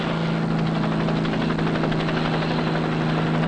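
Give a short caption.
Aircraft engine droning steadily at one even pitch, with a fast flutter in the sound. It cuts off suddenly a little after this.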